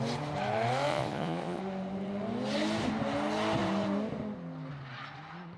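Two drift cars' engines revving up and down while their tyres squeal in a slide. The sound fades over the last couple of seconds and cuts off just before the end.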